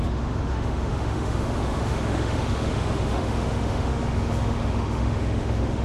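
Semi-truck diesel engines idling, a steady low rumble with an even hum underneath.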